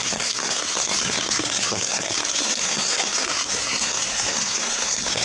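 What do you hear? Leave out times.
Steady rain pattering in woodland: an even, dense crackle of many small drops.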